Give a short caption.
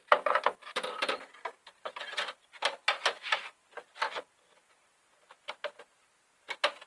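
Irregular clicks, taps and rattles of a graphics card being handled and lined up with the expansion slot in the metal case of an open desktop computer.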